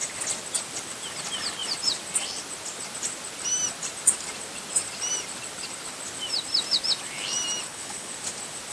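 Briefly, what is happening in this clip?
Bush ambience: wild birds giving short chirps and whistles in scattered clusters over a steady, high-pitched insect whine.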